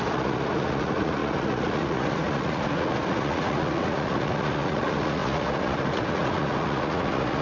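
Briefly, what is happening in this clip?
Motorhome on the move, heard from inside the cab: a steady engine drone under continuous road and tyre noise.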